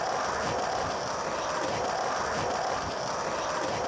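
A steady mechanical whirring with fast, irregular clicking, holding an even level throughout.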